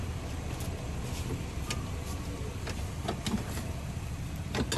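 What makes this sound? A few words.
vehicle engine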